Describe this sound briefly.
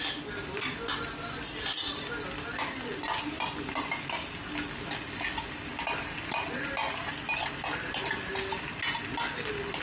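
Vegetables and red sauce sizzling in a non-stick wok, with frequent short clicks and knocks of a spatula and steel bowl as white sauce is scraped into the pan.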